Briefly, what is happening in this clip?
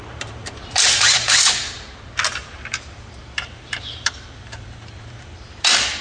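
Cordless impact driver with a T30 Torx bit hammering screws out of the metal end plate of a Ford C-Max lithium battery module.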